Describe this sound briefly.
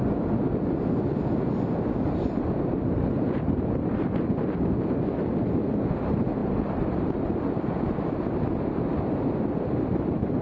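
Steady wind rush over a mirror-mounted action camera on a Kawasaki ZX-6R sport bike ridden at speed, with the bike's inline-four engine running beneath it.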